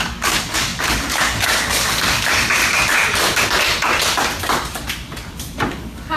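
A small audience applauding, with individual claps distinct, thinning out and dying away about five seconds in.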